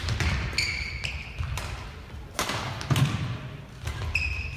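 Badminton play on an indoor court: sharp racket-and-shuttle knocks and the thud of a player's footfalls, echoing in the hall, with court shoes squeaking on the floor twice, about a second in and again near the end.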